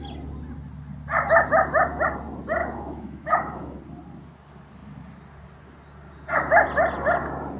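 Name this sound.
dog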